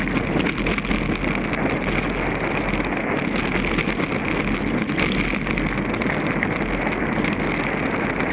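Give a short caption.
Mountain bike with knobby tyres rolling over a rough stony dirt trail: a steady rumble of tyres on gravel with wind buffeting the microphone, and constant small rattles and clicks from stones and the bike.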